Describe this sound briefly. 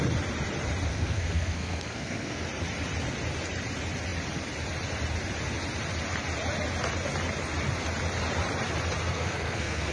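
Muddy floodwater rushing through a street in a fast torrent, a steady unbroken rush of noise.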